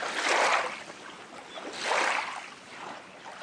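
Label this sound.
waves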